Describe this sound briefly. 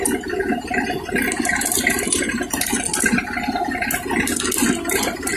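Seed drill running, a steady mechanical rattle with many small clicks.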